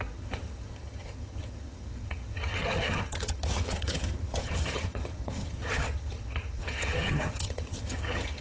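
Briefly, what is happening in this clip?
Waxed polyester threads rasping through fingers as basic macramé knots are tied and pulled tight, in short scattered rustles and sharp scratchy pulls.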